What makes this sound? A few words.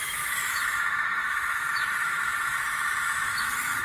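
RC dumper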